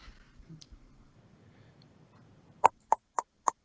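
Four quick knocks on a door, evenly spaced and about a third of a second apart, coming near the end.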